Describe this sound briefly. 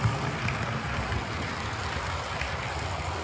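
Model train running past on the layout track.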